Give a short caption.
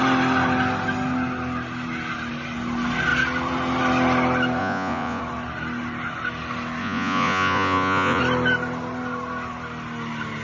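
Car engine held at steady high revs while its tyres spin and screech; the screech swells and fades several times.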